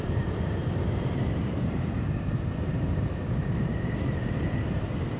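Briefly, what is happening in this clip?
Honda PCX 160 scooter riding at road speed: a steady rush of wind and engine noise at the helmet or handlebar camera.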